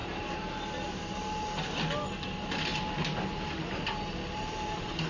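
Bobcat backhoe loader working: its diesel engine runs steadily with a constant whine, and the bucket knocks and scrapes in broken concrete and brick rubble, giving a few sharp knocks.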